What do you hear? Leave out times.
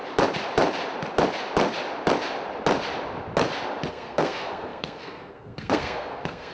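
Fantazia 'Z Wars' 100-shot firework cake firing: after a short rising hiss.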